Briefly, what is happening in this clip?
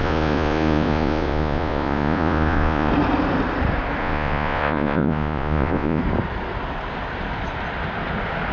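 Wind rushing over a head-mounted action camera's microphone on a moving bicycle, a steady loud noise with a low rumble that swells and fades, and a few short knocks along the way.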